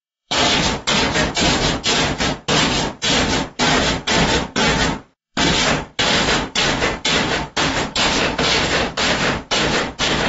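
A large paintbrush dabbing and scrubbing paint onto a stretched canvas, about two quick scratchy taps a second in a steady rhythm.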